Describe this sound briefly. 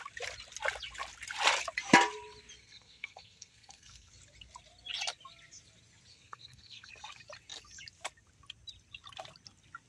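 Water splashing and dripping in metal basins as raw fish is washed by hand.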